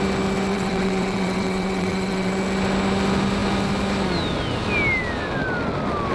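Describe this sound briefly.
Radio-controlled FPV plane's motor and propeller, heard from the onboard camera with wind rushing past.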